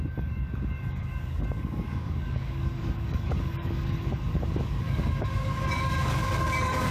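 Union Pacific freight train's diesel locomotives approaching a grade crossing and growing louder, with a horn chord that swells near the end as the lead units arrive. Strong wind buffets the microphone.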